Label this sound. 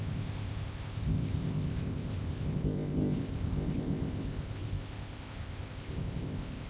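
thunderstorm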